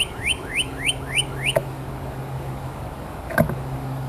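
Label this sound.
northern cardinal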